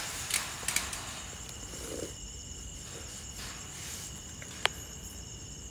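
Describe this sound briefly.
Insects trilling steadily outdoors in a continuous high-pitched chorus.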